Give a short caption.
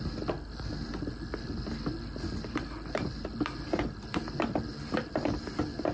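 Vintage 1970s Casdon toy washing machine running its main wash: the small motor hums steadily while the drum turns, with many irregular clicks and knocks from the drum and mechanism.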